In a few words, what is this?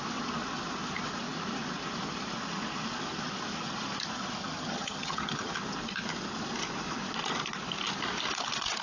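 plastic packaging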